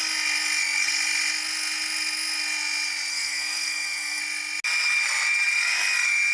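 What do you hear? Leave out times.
Milwaukee cordless circular saw cutting through a plywood board, its motor whine steady with a slightly wavering pitch under load.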